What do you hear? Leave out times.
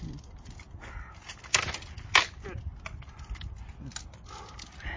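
Practice longsword blades striking each other during sparring.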